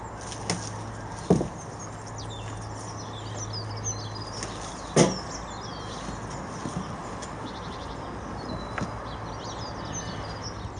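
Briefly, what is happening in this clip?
Small birds chirping throughout.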